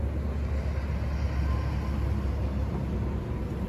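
Steady low rumble with an even hiss over it and no distinct events.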